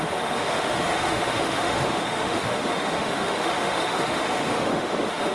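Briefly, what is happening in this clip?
A KiHa 281 series diesel train idling: a steady engine hum with a constant higher whine.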